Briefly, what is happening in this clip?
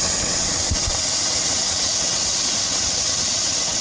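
Starvell 'Magical Peacock' five-nozzle firework fountain spraying sparks with a steady loud hiss.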